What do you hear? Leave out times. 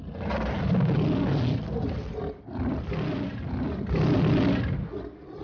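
Lion roaring in the manner of the MGM studio-logo lion: three long roars.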